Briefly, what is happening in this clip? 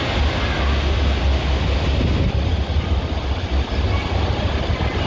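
Wind buffeting the camera microphone outdoors: a fluttering low rumble under a steady hiss.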